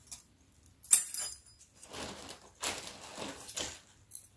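Metal costume jewelry being handled: a sharp metallic clink about a second in with a brief ring, then two stretches of rustling and light jingling as pieces are moved about.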